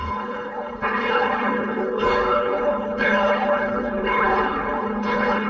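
Church bells ringing, a new strike about once a second, each one ringing on into the next over a steady low hum.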